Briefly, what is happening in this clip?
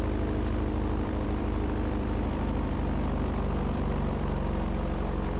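Boat engine running steadily at speed.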